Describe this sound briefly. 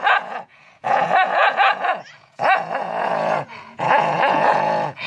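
Small terrier-type dog growling and snarling aggressively at its own reflection in a mirror.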